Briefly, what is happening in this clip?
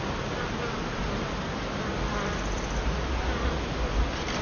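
A flying insect buzzing close to the microphone.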